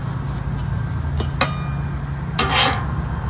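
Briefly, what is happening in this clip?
Metal spatula scraping across the steel top of a Blackstone griddle as pancakes are slid off one at a time.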